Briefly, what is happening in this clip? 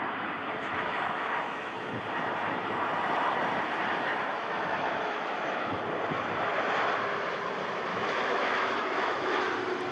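Airbus A330 jet airliner on final approach with gear down.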